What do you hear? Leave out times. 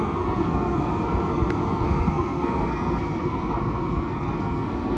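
ICE 2 high-speed electric train moving past at low speed.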